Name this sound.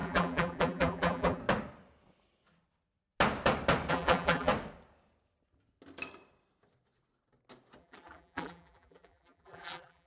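tool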